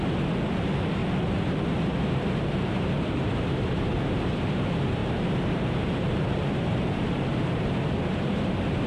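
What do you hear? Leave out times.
Relativity Space Aeon R liquid-oxygen/methane rocket engine firing at full thrust: a steady, unbroken rush of noise that holds the same level throughout.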